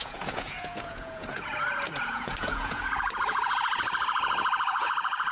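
Police car siren: a slow falling wail, then from about three seconds in a rapid pulsing yelp, loud and steady. Several sharp knocks and clicks come through it.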